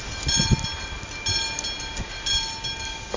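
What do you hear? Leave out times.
Electric locomotive hauling a train slowly.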